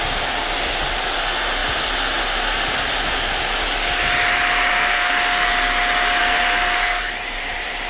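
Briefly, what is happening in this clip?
INGCO 500 W electric paint spray gun's turbine motor running steadily: a constant rush of air with a thin high whine, on a spray test with water in its tank.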